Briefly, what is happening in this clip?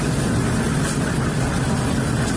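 Portable concrete mixer running steadily with a low mechanical drone, its drum turning a load of sand, cement and brick chips.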